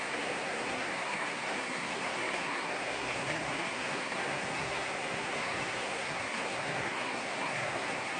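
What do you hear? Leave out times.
Mountain stream running over rocks and small cascades into a shallow pool: a steady rush of flowing water.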